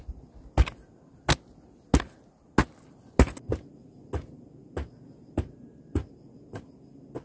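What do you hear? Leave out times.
Hand hoe chopping into dry, loose soil.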